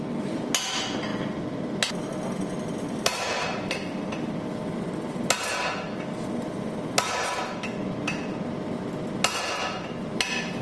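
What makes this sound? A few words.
sledgehammer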